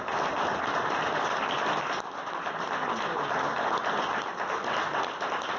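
Audience applauding steadily: many hands clapping together in a dense patter.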